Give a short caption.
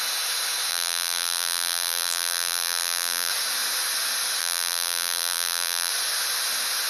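CNC router spindle running at speed.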